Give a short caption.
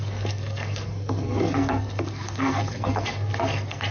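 Flat spatula stirring thick gravy around a non-stick pan, mixing in freshly added yogurt, with irregular scrapes and soft knocks against the pan.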